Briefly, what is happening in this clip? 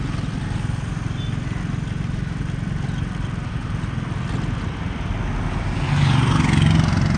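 A small vehicle engine running steadily at low speed, with road and wind noise.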